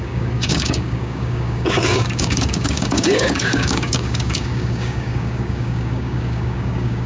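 A small dog's claws scratching and tapping on a glass door: a brief scrape about half a second in, then a run of quick clicks and scrabbling from about one and a half to four seconds in. A steady low hum runs underneath.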